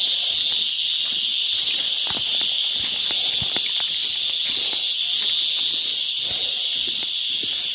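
Steady high-pitched drone of insects, with the irregular soft thuds of footsteps in rubber boots on a muddy trail.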